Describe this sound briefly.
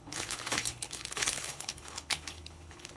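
Clear plastic bags crinkling as plastic model-kit runners are handled, with irregular crackles and a few sharper clicks of the plastic.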